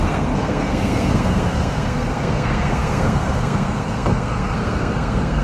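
Vintage Høka tram moving slowly on depot tracks: a steady low rumble.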